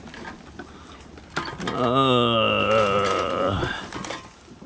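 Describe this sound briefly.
Mobility scooter's electric drive motor humming steadily as it moves, with scattered clicks and rattles.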